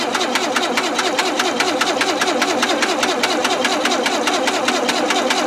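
Starter cranking the engine of an old Lincoln SA200 arc welder, which comes in abruptly and turns it over at an even rhythm of several compression pulses a second without the engine catching. This is a cold start on a gas engine that has sat for about six months.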